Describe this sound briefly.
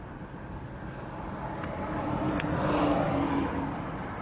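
A car passing on the road.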